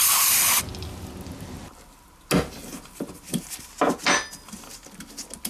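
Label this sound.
spray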